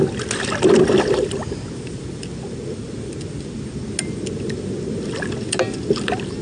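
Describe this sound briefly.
A hooked catfish thrashing at the surface beside a kayak: bursts of splashing and sloshing water.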